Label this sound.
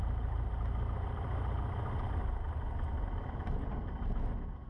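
aircraft engine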